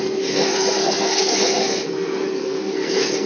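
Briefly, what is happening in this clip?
Coffee being made at a street stall: a steady hum underneath.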